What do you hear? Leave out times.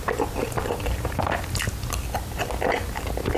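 Close-miked chewing of soft, sticky Korean rice cake (tteok): a dense, irregular run of small wet mouth clicks and smacks, with a few louder ones.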